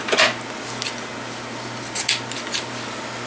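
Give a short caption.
A handful of short, sharp clicks and snaps from hands working satin ribbon on a white plastic Deco Fun Bow Maker.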